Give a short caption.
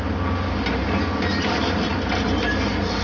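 Heavy diesel demolition machinery running together, including a Hitachi 870 LCR excavator and a tracked mobile crusher.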